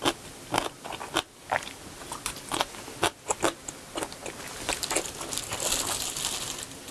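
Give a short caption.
Close-miked eating sounds: chewing of gimbap.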